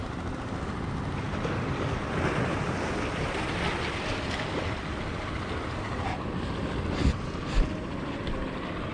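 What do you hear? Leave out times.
Waves washing against rocks at the water's edge, with wind buffeting the microphone.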